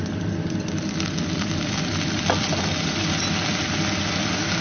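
Soy sauce sizzling in a hot cast-iron pan around a frying egg, the sizzle swelling about a second in as the sauce hits the oil and caramelises at the egg's crispy edges. Under it runs a steady low hum, with one short tick about halfway through.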